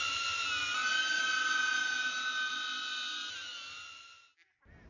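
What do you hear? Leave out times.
DJI Avata FPV drone's propellers spinning up at takeoff and hovering.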